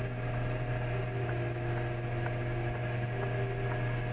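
Steady low machine hum with a few steady higher tones over it, and faint light ticks about once a second.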